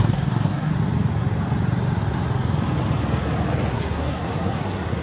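Steady low drone of a motor vehicle engine running nearby, fading slightly near the end.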